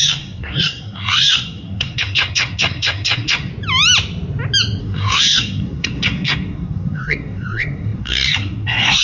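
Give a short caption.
Indian ringneck (rose-ringed) parakeet giving loud, shrill squawks in quick runs of several calls each.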